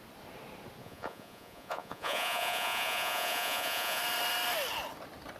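A battery-powered screwdriver's motor runs for about two and a half seconds, driving out a board-mounting screw. It winds up, holds a steady whine, then winds down. A few light clicks of the tool being set on the screw come before it.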